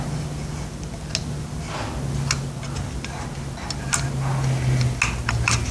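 Light clicks of a Johnson 15 HP outboard's carburetor choke linkage and choke plate being worked by hand, about five of them spaced irregularly, as the choke is pushed up to closed.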